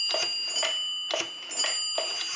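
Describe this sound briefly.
Rotary dial of a Northern Electric QSD-3A three-slot payphone being turned and let run back, dialing a number.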